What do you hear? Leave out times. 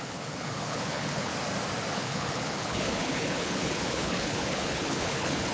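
Waterfalls and rocky cascades: a steady rush of falling water that changes abruptly in loudness and tone several times as one fall gives way to another.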